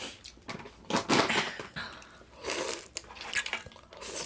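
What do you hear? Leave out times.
Spoons and chopsticks clinking and scraping against bowls and the stew pot during a meal of pork-bone stew: many short, irregular clicks and knocks, some with a brief ring, with softer eating noises between them.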